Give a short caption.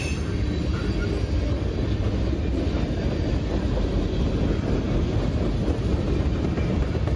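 CSX freight train cars rolling past close by: a steady loud rumble of wheels on rail, with short high wheel squeals now and then.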